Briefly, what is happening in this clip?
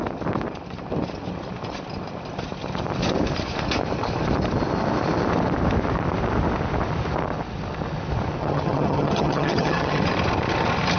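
Floomzer alpine coaster sled running down its steel tube track: the wheels rumble and rattle steadily on the rails, with a sharp knock now and then, and wind buffets the microphone.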